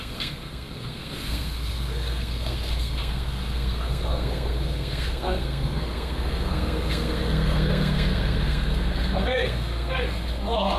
集成飯店, Jincheng Township - At the restaurant
At the restaurant
福建省, Mainland - Taiwan Border, 2 November 2014, 19:03